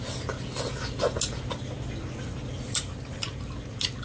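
Eating by hand: chewing and wet mouth smacks, with fingers squishing rice and curry on a plate, and a few sharp clicks, the loudest about three seconds in. A steady low hum runs underneath.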